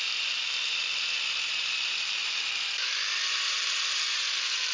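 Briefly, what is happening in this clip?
Electric drill with a 1/8 inch bit drilling the roll-pin hole through a TH400 governor's nylon drive gear and steel shaft.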